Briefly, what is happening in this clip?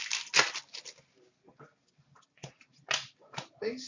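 Handling sounds of a trading-card hobby box being unpacked: short taps and rustles as the cardboard box is opened and the packs are set down on a glass counter.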